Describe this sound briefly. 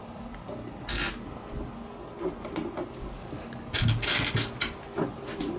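Plastic K'nex rods and connectors being handled and fitted together: scattered sharp clicks and light clattering.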